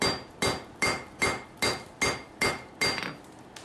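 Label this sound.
hammer and anvil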